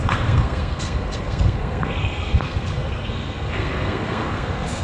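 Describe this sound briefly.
Tennis racket striking a ball.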